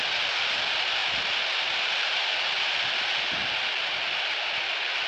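Steady FM static hiss from a Baofeng handheld radio's speaker, tuned to the ISS downlink on 145.800 MHz with no voice coming through: the open-squelch noise between the astronaut's transmissions.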